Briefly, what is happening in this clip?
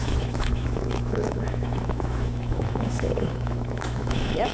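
Hands pressing and working the flap of an over-stuffed quilted leather shoulder bag closed: soft rustling and many small clicks.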